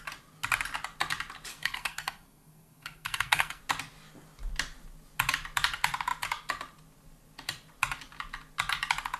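Computer keyboard being typed on: quick runs of keystrokes with short pauses between them.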